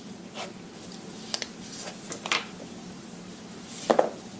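Pencil drawing lines on paper: a few short, faint scratching strokes, the loudest about four seconds in.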